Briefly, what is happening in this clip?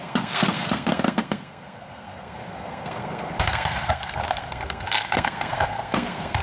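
Fireworks display: a dense barrage of bangs and crackles from bursting aerial shells and rising shots.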